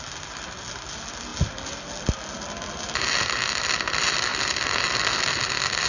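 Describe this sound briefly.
Self-shielded flux-core welding arc from a Fronius TransSteel 2200 running a bead on steel plate, a steady dense crackle.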